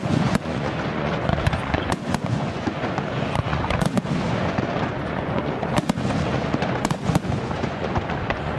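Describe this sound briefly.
Fireworks display.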